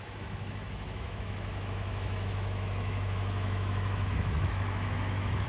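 John Deere 1640 tractor's three-cylinder diesel engine running steadily as the tractor drives past, growing louder as it comes close about four and a half seconds in.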